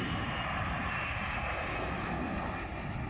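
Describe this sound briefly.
Airbus A320-214's twin CFM56-5B turbofan engines at takeoff thrust as the airliner rolls, lifts off and climbs away.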